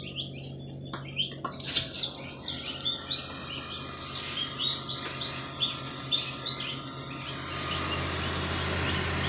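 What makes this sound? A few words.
birds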